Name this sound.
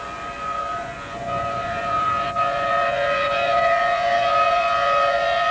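siren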